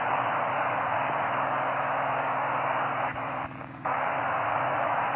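Loud FM radio static hissing from a 145 MHz satellite downlink received on a Kenwood TS-790E, with a steady low droning tone underneath. The hiss dips briefly about three seconds in.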